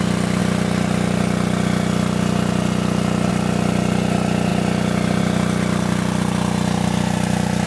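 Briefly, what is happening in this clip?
Engine-driven large-capacity water pump running steadily, with a hiss of water spraying from its outlet.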